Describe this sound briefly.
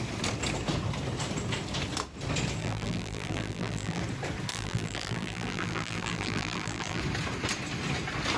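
Hailstorm: hailstones pelting down on parked cars and a gravel drive, a dense steady clatter full of sharp individual hits.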